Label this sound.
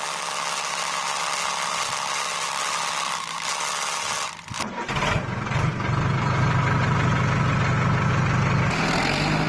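thresher motor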